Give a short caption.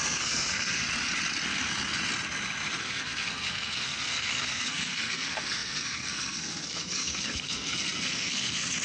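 Plarail Emily battery-powered toy train running on its plastic track.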